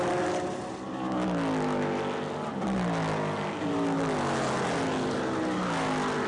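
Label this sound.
race car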